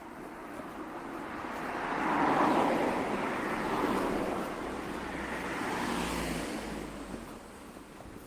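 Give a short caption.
Cars driving past on the road.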